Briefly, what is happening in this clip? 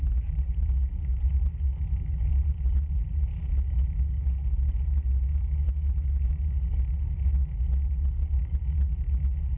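Road bicycle rolling on asphalt, heard through a handlebar-mounted camera: a steady, loud low rumble of wind buffeting the microphone and road vibration.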